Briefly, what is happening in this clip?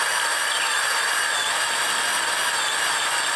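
Small bench drill press running and drilling a row of small holes through PVC pipe, its motor pitch dipping and recovering again and again as the bit bites.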